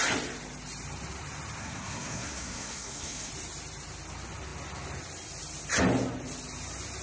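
Dump truck's diesel engine running steadily while a load of gravel slides off the raised bed, with two loud bangs about six seconds apart.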